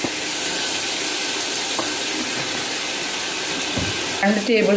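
Chopped vegetables frying in a pan on high flame: a steady sizzle with a few faint taps.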